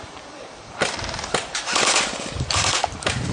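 Airsoft rifle firing short full-auto bursts as rapid rattling clicks, about four bursts starting roughly half a second in.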